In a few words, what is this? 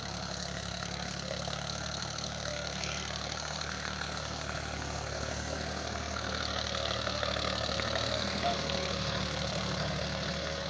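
tractor engine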